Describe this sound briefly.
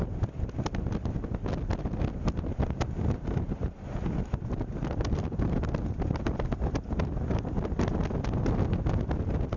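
Vehicle driving on a paved highway, a steady low rumble of road and engine noise with wind buffeting the microphone, which adds frequent crackles.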